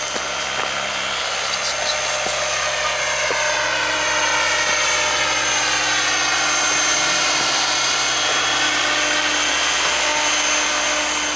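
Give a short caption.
Radio-controlled model helicopter flying.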